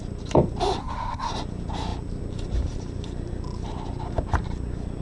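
Trading cards and packaging handled by gloved hands: one sharp click a little under half a second in, then soft rustling and scraping, and a few light clicks later.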